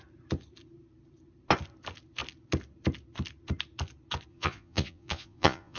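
Stone pestle pounding wet chili paste in a stone mortar: a few strikes, a pause of about a second, then steady pounding at about three strikes a second.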